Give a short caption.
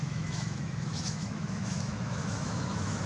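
Steady low rumble and hiss of a motor vehicle engine running.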